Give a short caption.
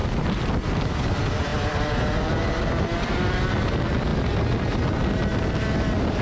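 Rotax Max Senior 125 cc single-cylinder two-stroke kart engine at race pace, its pitch rising and falling over and over as it accelerates and slows through the lap. Heavy wind rush on the helmet-mounted microphone.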